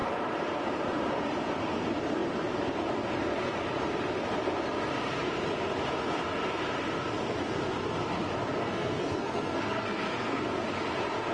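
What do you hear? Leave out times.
AV-8B Harrier's Rolls-Royce Pegasus turbofan running at hover power as the jet hovers: a loud, steady jet roar with a whine of several tones through it.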